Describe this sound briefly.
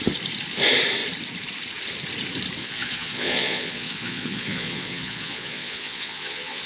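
A person breathing hard while hiking over rough hillside grass.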